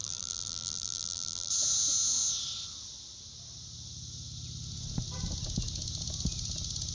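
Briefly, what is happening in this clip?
Magicicada cassini periodical cicadas buzzing: a steady high-pitched chorus.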